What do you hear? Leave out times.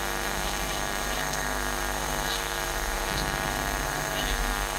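Steady electrical mains hum picked up by the recording.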